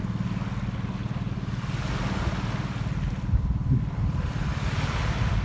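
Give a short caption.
Small sea waves washing onto a sandy beach.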